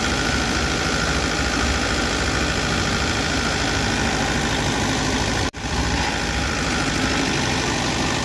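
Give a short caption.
Diesel engine of a 70 Plus rice combine harvester running steadily as the machine travels across the paddies.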